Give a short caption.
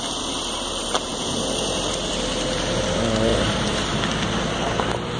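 A car driving past slowly on a snowy, slushy road.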